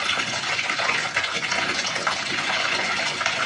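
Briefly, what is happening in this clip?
Water from a shower hose running into a plastic basin full of laundry, a steady splashing rush.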